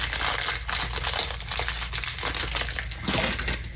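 Foil wrapper of a Pokémon Evolving Skies booster pack crinkling in the hands as the pack is worked open and the cards are slid out: a rapid run of small crackles that thins out near the end.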